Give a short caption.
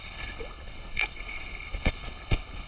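Baitcasting reel being cranked, giving a faint whir.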